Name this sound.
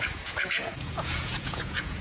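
duck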